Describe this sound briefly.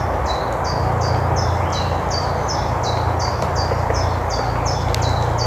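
Songbirds singing in woodland: a long run of quick, high notes, broken several times by a short, dense high trill, over a steady low rumble.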